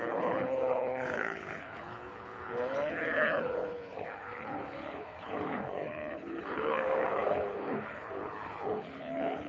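A colony of sea lions hauled out on a rock, many calling at once in a loud, overlapping chorus.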